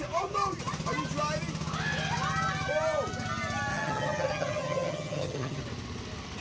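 Small engine of an antique-replica ride car running steadily as the car pulls away, with children's voices over it.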